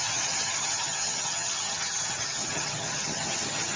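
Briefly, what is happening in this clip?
Oxy-fuel rosebud heating torch burning with a steady hiss, its flame held on a steel exhaust pipe to heat it red hot for bending.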